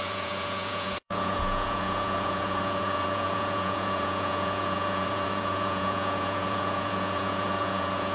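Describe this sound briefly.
Steady motor-like drone from running machinery, a whine with a clear high tone over a hum, unchanging throughout.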